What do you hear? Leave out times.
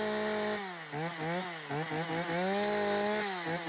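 Echo Pro two-stroke chainsaw running at a test start: revved to full throttle and held.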